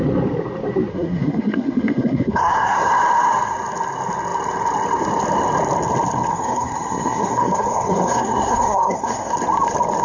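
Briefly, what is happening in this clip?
Underwater sound.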